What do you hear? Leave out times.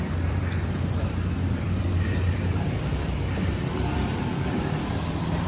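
Motor traffic on a city street.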